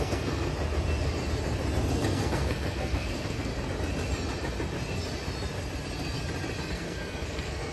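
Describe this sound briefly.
Steel wheels of a long Norfolk Southern mixed freight train's cars rolling past at close range: a continuous low rumble with the clatter of wheels over the rails, swelling and easing slightly as cars go by.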